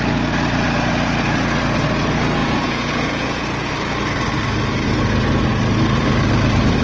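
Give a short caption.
Ryan walk-behind sod cutter's small gasoline engine running steadily.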